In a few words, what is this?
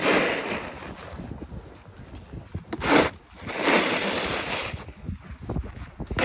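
snow shovel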